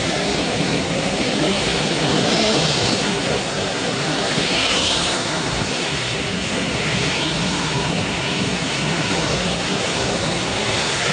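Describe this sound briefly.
Boeing 737 airliner's turbofan engines running at low taxi power as the jet taxis. The steady rushing jet noise.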